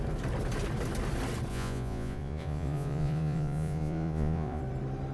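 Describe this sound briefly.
Mitsubishi Lancer Evolution VI rally car's turbocharged four-cylinder engine running hard at stage speed, heard from inside the cabin, its pitch rising and dipping with the throttle, over loud road and tyre noise.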